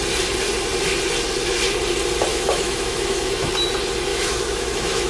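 Raw ground beef sizzling in hot bacon fat in an enamelled Dutch oven on medium-high heat, with a steady frying hiss. A wooden spoon stirs and breaks up the meat, scraping against the pot now and then.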